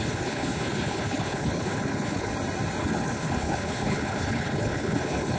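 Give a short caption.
Gas brazing torch burning with a steady hiss while a copper filter-drier joint on a refrigerator's refrigerant line is heated and brazed.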